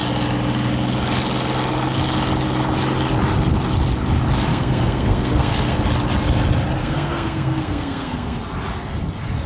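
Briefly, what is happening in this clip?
International 1466 tractor's turbocharged six-cylinder diesel running hard under full load as it drags a weight-transfer sled, growing louder through the pull.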